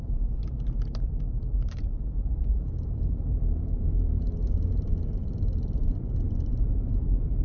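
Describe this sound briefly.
Steady low rumble of a car driving at street speed, from road and engine noise.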